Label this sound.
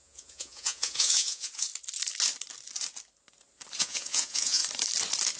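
foil wrapper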